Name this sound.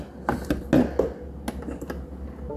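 pliers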